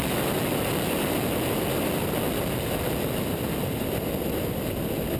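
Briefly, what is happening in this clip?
Off-road race truck running at speed on a dirt track, with heavy wind and road rush on a bonnet-mounted camera.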